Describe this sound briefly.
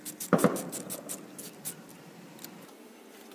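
Ratchet wrench clicking in a quick, even run as the new VVT solenoid's 10 mm hold-down bolt is run in.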